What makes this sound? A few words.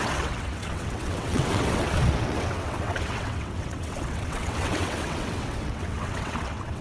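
lake waves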